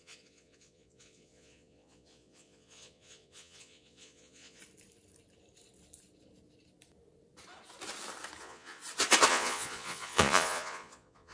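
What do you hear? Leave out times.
Filled rubber balloons handled and squeezed and one cut open with scissors.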